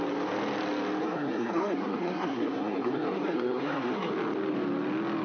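Dirt sportsman modified race cars running at full race pace, their crate 602 V8 engines overlapping in a steady loud drone whose pitch rises and falls as the cars work through the turns.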